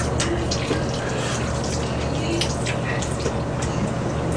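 Wet slurping and smacking of jjajangmyeon noodles being eaten with chopsticks: an irregular run of short, sharp wet clicks over a steady low hum.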